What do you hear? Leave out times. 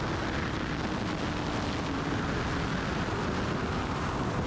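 Kawasaki Ninja ZX-10R's inline-four engine pulling away and accelerating through the gears, its pitch climbing, dropping at each shift and falling back as the throttle eases, several times over.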